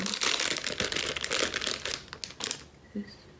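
Clear plastic packaging crinkling loudly as bangle bracelets are pulled out of their bag. The crinkling lasts about three seconds, then stops.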